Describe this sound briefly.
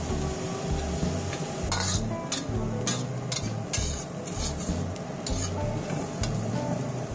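Metal spatula scraping and clanking against a wok as prawns and vegetables are stir-fried, with a sizzle underneath.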